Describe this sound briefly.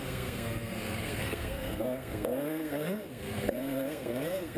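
KTM 125 SX two-stroke motocross engine revving hard under a riding load, its pitch climbing and falling back again and again as the throttle is opened and rolled off.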